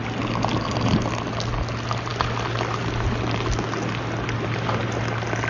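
Moroccan tea poured in a thin stream from a metal teapot into a small glass, the pot raised higher during the pour so the stream falls from a height and splashes into the glass.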